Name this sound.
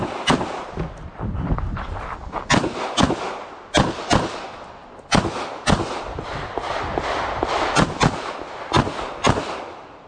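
pistol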